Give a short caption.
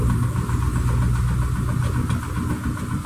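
Electrolux Turbo top-loading washing machine spinning its basket during the rinse: a steady motor hum under a hiss.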